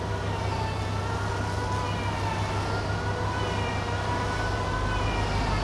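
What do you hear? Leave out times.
Water spraying from a pressure hose wand onto a large wooden slab, a steady hiss over a constant low machine hum, with a whine whose pitch rises and falls slowly.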